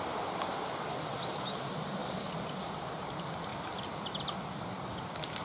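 A great tit and a blue tit bathing in a shallow bird bath: small water flicks and splashes, with a quick run of them about five seconds in, over a steady low background rush. A few faint high bird chirps about a second in.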